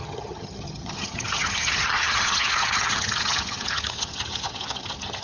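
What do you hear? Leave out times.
Water pouring into a glass bowl of raw chestnuts to soak them.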